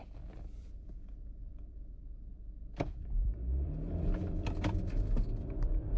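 BMW 320i Touring's stock B48 2.0-litre turbocharged four-cylinder heard from inside the cabin: a low idle rumble, then a sharp click about two and a half seconds in. Then the engine revs up and gets louder, rising in pitch, as the car launches hard from a standstill with launch control active.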